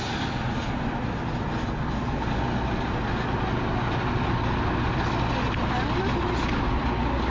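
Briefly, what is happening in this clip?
Diesel truck engine idling with a steady low hum that grows louder as it is approached.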